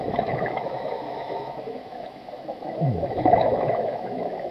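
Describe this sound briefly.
Scuba diver breathing through a regulator underwater.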